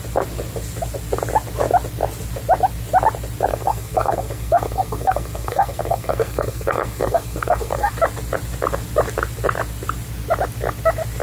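Baby guinea pig giving a steady run of short, faint squeaks, several a second and unevenly spaced.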